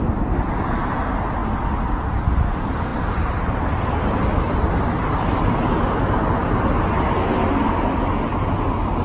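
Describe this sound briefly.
City street traffic: cars passing and running in the road.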